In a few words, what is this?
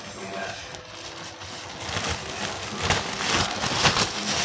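plastic bag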